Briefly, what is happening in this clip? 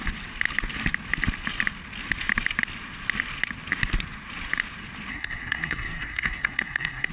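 Mountain bike descending a rough dirt and rocky trail: a steady rush of tyre and wind noise with frequent sharp knocks and rattles as the bike jolts over bumps.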